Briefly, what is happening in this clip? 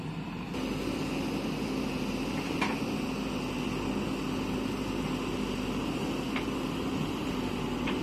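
JCB backhoe loader's diesel engine running steadily as the machine digs and dumps wet mud with its rear bucket, with a few light knocks.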